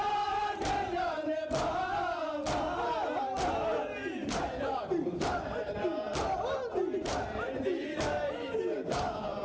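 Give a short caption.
A crowd of men performing matam.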